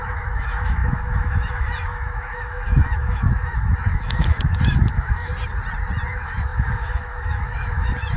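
A huge flock of geese calling in flight: a dense, unbroken din of many overlapping honks, with a low rumble underneath.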